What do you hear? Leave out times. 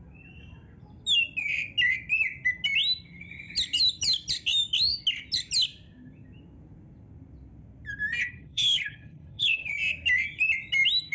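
Black-breasted Oriental magpie-robin (kacer) singing loudly in about half a dozen bursts of rapid, varied phrases.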